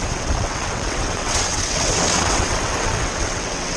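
Small sea waves washing and splashing over a shallow rocky shoreline, with a wash of surf swelling about halfway through. Wind buffets the microphone with a low rumble.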